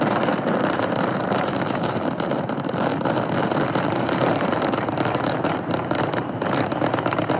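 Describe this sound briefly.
A fireworks barrage: a dense, continuous crackling and popping from many shells and firecrackers going off together, with no letup.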